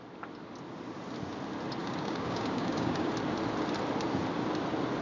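Sizzling and crackling from the open charcoal smoker with the hot chicken thighs pulled out on their mesh mat. It grows louder over the first two seconds, then holds steady, with many small pops.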